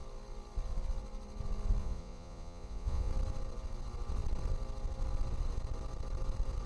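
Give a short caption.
Composed sound score.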